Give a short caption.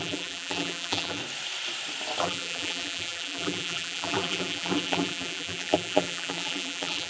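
Sliced onions sizzling in hot oil in a metal kadai, being sautéed until lightly browned. A perforated metal skimmer ladle scrapes and clicks against the pan in irregular spells as the onions are stirred, over a steady frying hiss.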